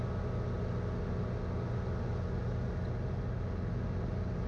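Guimbal Cabri G2 helicopter in level cruise, heard from inside the cabin: a steady low drone of engine and rotors with no change.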